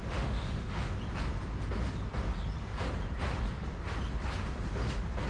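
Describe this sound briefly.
Freight train wagons rolling past on a bridge: a steady heavy rumble with the clickety-clack of wheels over rail joints repeating throughout.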